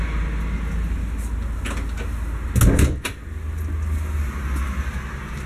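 Low steady rumble of a handheld camera being carried and moved. About three seconds in comes a thump with two or three sharp clacks, like a door or cabinet being bumped.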